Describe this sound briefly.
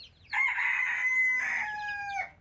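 Young chickens peeping and clucking in quick, short calls throughout.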